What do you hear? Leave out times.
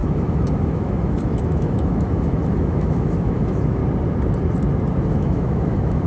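Airliner cabin noise: a loud, steady low rumble of engines and rushing air.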